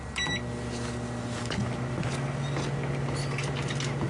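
Emerson microwave oven's keypad beeping once, then the oven starting up with a steady running hum. A couple of clicks come just before two seconds in, and the hum grows louder right after.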